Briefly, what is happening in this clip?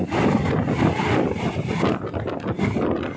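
Wind buffeting the microphone out of the open window of a moving passenger train, in gusty, uneven rushes over the train's running noise.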